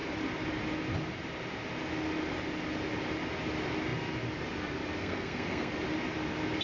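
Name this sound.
machine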